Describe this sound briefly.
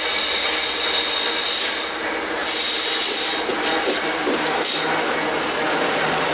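Two SNCF Fret BB 69400-class diesel locomotives coupled in multiple passing close by.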